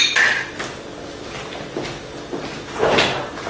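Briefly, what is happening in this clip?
Metallic blue fluffy slime, made with rinse-off hair-conditioner foam, being kneaded and stretched by hand: irregular wet, sticky squelches and crackles.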